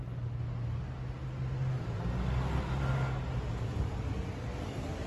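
City street traffic: a steady low engine rumble, with a passing vehicle swelling up in the middle and fading again.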